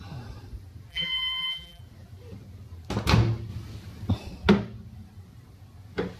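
Hotpoint over-the-range microwave beeps once from its control panel, then its door is opened and shut several times with sharp latch clunks. The unit responds again after a blown internal fuse.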